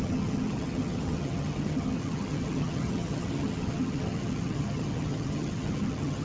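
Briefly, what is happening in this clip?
Cabin noise of a de Havilland Canada DHC-6 Twin Otter descending on approach to land: its PT6A turboprop engines and propellers give a loud, steady drone with a deep hum, heard from inside the cabin beside the wing.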